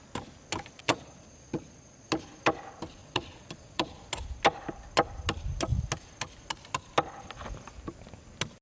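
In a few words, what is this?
chopping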